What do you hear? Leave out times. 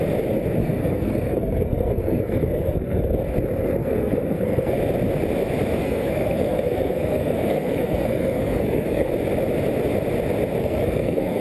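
Onboard sound of a small RC plane in flight: a steady rushing noise of air and motor.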